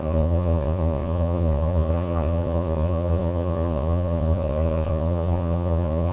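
Steady hum of aquarium equipment, a constant low rumble with a steady mid-pitched tone, with faint dripping and trickling water over it.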